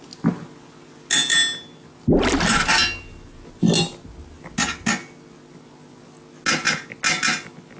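Thin sheet-steel parts of a CD-ROM drive's chassis and tray frame clinking and rattling as they are handled and taken apart. There are sharp metallic clatters in about seven clusters, the heaviest a knock with a rattle nearly two and a half seconds in, over a faint steady hum.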